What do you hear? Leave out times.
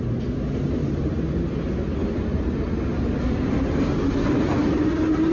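Interior of an EMA-502 metro train under way. The traction motors whine, rising slowly in pitch as the train gathers speed, over a steady running rumble of the wheels on the rails.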